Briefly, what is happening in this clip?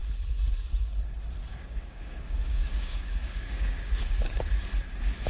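Wind buffeting the microphone of a camera moving downhill on skis, a loud steady rumble, with the hiss of skis sliding and carving on packed snow swelling and fading with the turns.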